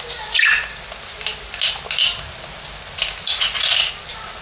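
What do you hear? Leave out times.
Budgerigar giving short, scattered chirps and squawks, about a dozen at irregular intervals.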